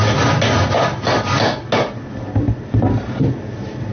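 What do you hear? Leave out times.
Steel hand saw cutting across a hardwood frame beam in steady back-and-forth strokes.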